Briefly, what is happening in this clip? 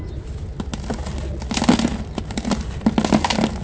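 Dry, crumbly sand-cement chunks and grit being crushed and rubbed between bare hands, heard as irregular clusters of short, crisp crunches and crackles over a steady low rumble.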